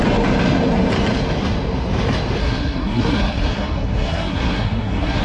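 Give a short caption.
Freight train wagons rolling past with a rumble and repeated wheel clicks.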